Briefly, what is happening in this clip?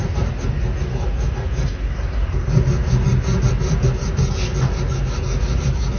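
Fingers rubbing and smudging red-brown pastel into Strathmore charcoal paper, with the scratching strokes of a Faber-Castell pastel pencil in between.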